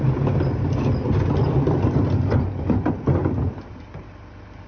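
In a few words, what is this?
garbage truck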